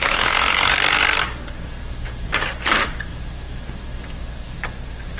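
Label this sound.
power driver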